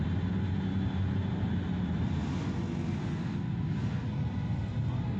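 Motorcycle engines running steadily as riders set off at the start of an endurance ride.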